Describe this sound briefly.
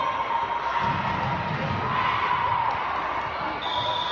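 Volleyball match in a gymnasium: scattered sharp thuds of the ball being served, passed and hit, over the steady indistinct chatter and calls of players and spectators.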